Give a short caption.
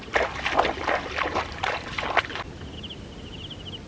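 Shallow pond water splashing and sloshing as a person wades barefoot through it, in uneven bursts.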